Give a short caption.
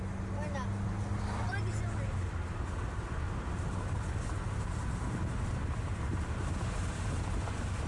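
Car engine and road noise heard from inside the cabin as the car accelerates along the road.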